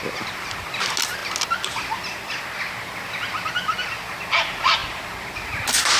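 A few faint sharp clicks and small chirps, then a louder sharp crack about five and a half seconds in: an air rifle shot at a rat in the roof beams.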